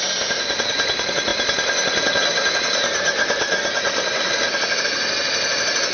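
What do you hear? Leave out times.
Cordless DeWalt drill boring out a broken stainless exhaust stud in a cylinder head.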